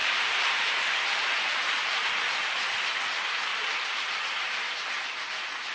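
Congregation applauding, a dense, even clapping that slowly dies down toward the end.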